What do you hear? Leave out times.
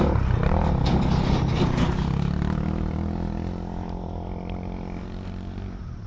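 Aprilia SR150 scooter's single-cylinder engine running while it rides over a loose, rocky dirt track, with repeated knocks and clatters from stones under the wheels and suspension over a steady rush of wind on the mic.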